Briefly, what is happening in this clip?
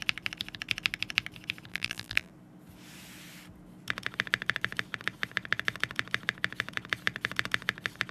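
Typing on a Rama Zenith mechanical keyboard with an FR4 half plate, Black Cherry Pie switches on 60 g slow springs, and GMK Hammerhead keycaps: rapid runs of keystrokes.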